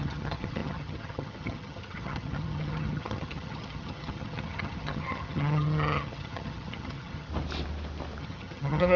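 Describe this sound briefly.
A flock of sheep moving about in a dirt yard, with scattered bleats.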